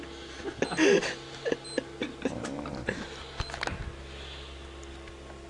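Dog scuffling and snapping at a wristwatch on a bed: rustling and sharp handling clicks. A brief vocal sound about a second in, and the watch gives a couple of faint short beeps.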